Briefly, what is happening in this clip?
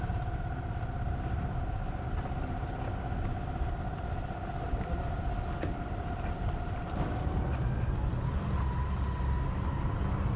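Vehicle engine running at a steady road speed, with heavy wind rumble on the microphone.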